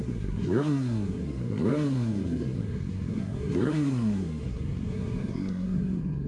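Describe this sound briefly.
Yamaha FZ6 Fazer S2's 600 cc inline-four engine running through a Scorpion oval slip-on exhaust.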